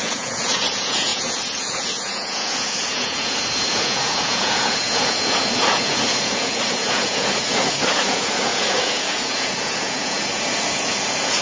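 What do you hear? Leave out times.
Pressure washer (jet wash) spraying a steady, hissing jet of water onto an engine block.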